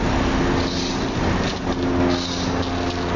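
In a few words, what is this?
chain hoist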